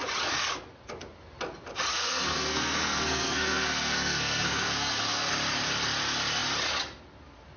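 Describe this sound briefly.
Reciprocating saw cutting the rusted sheet steel of a pickup's cab corner.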